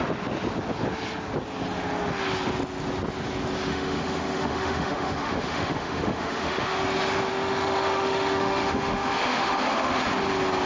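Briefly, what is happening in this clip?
Engine and ducted thrust propeller of a small recreational hovercraft running under power, growing steadily louder as it comes closer.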